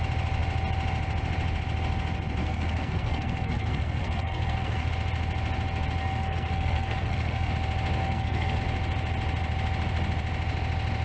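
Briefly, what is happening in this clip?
Boat engine running steadily, heard on board: a low drone with a thin steady whine above it and water noise underneath.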